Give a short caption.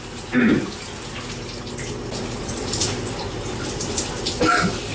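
Man coughing in repeated fits from a throat bug that won't let up: bursts of short coughs in quick runs with pauses between, over the steady hiss of running shower water.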